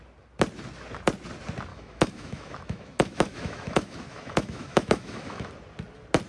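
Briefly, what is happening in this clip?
Röder 'Atomik Sisters' firework battery firing shot after shot.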